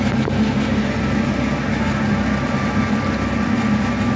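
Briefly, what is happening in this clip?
Chicken wings deep-frying in a wok of hot oil: a steady sizzling and bubbling over a low hum.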